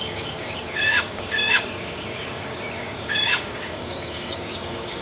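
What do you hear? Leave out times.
A steady, high-pitched drone of insects calling, with scattered short bird chirps and a quick trill.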